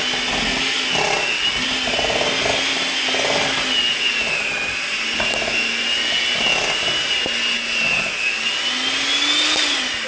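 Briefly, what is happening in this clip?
Electric hand mixer running steadily as it beats thick cream cheese frosting in a bowl, its motor pitch wavering as the beaters work the mixture.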